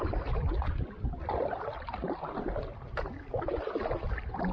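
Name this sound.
canoe paddling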